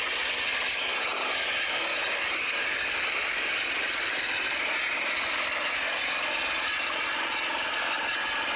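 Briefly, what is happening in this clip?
A walk-behind power tiller's small air-cooled engine runs steadily under load as the machine pulls its disc ploughs through the soil.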